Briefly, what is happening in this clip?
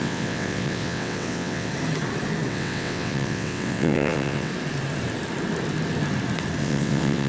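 Clear protective plastic film being peeled slowly off an iPhone X's glass screen: a faint steady crackle.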